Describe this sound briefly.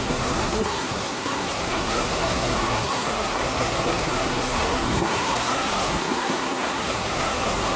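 Strong tropical-storm wind blowing steadily, a continuous rushing noise with wind buffeting the microphone.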